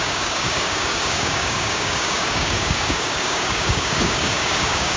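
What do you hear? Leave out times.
Arkansas River in major flood: a steady rush of fast brown water churning in boils and standing waves.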